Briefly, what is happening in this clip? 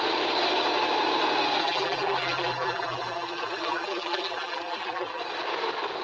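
Tracked military tank driving off-road.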